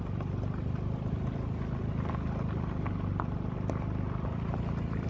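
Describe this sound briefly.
Small motorbike engine running steadily while riding along a dirt path, with wind and road noise. The engine note shifts a little now and then.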